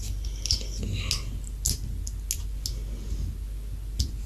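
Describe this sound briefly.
Small plastic pieces of a Kinder Joy capsule toy being handled and snapped together, making irregular light clicks.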